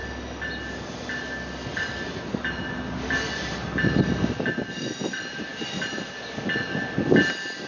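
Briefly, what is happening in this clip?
Long Island Rail Road diesel commuter train at a station.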